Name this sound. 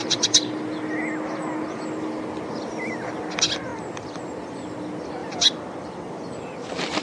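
traffic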